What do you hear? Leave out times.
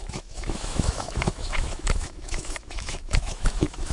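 Close-miked crunching of fresh snow being bitten and chewed, a dense run of crisp crackles and crunches.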